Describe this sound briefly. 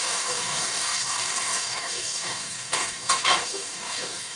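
Long beans and cucumber sizzling in a hot metal pot, a steady hiss, while a metal spatula stirs them.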